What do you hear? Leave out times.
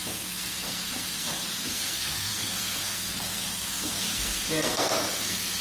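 Duck pieces with lemongrass and chili sizzling steadily as they stir-fry in a nonstick pan.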